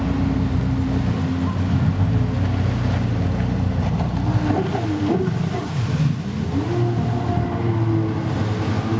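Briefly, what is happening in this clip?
Jet ski engine running at speed, its pitch stepping up and down several times as the rider works the throttle through turns, over the rush of water spray from the wake.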